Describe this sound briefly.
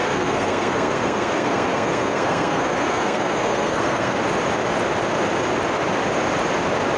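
Steady rush of white water from a forest river's rapids and waterfall, an even hiss with no breaks, with a thin steady high tone above it.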